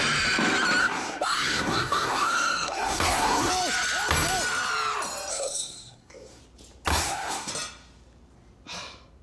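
Several people screaming and shrieking in panic for about six seconds, broken by sharp whacks and clatter on a dinner table. One last hard whack comes about six and a half seconds in.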